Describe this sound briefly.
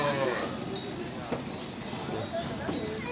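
A young calf bawling.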